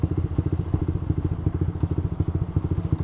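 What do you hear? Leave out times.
Motorcycle engine running steadily.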